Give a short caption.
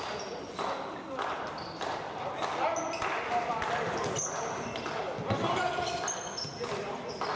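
Floorball game sounds echoing in a large sports hall: frequent sharp knocks of sticks on the plastic ball and on the boards, under players' shouts and calls.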